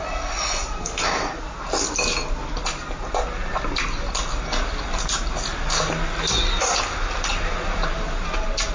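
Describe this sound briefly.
Close-miked wet chewing, squishing and lip-smacking of someone eating syrup-soaked sponge rasgulla by hand, with many short sharp mouth clicks.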